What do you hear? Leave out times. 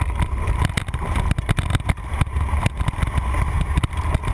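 Mountain bike descending a dirt singletrack, heard through a handlebar-mounted camera: a steady low rumble of wind and tyre noise, broken by frequent rattles and knocks as the bike bounces over the rough trail.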